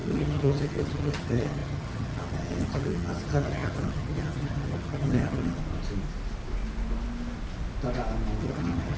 wooden corridor with sliding doors, squeaking wheelchair, people, rain
gardens sonority